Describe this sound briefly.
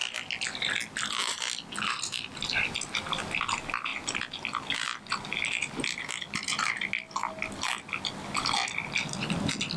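A German shepherd mix dog chewing raw meat: a continuous, irregular run of quick clicks and smacks from its jaws.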